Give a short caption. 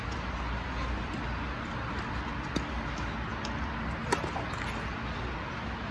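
Tennis rally: a handful of sharp pops from rackets striking the ball and the ball bouncing on the hard court.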